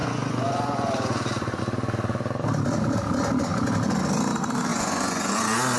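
Enduro dirt bike engines revving hard as riders climb a trail one after another, the engine pitch rising and falling with the throttle.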